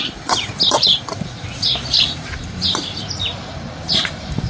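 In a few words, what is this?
birds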